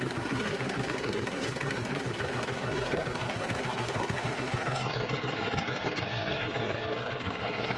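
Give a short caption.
1949 John Deere BW tractor's two-cylinder engine running steadily under way, with a rapid, continuous firing beat.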